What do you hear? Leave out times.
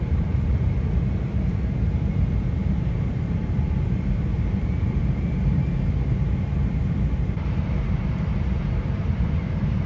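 Steady low rumble inside the cabin of a Boeing 777-300ER airliner, the noise of the aircraft's engines and airflow heard from the seat.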